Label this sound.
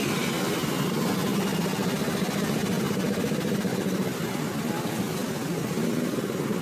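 engine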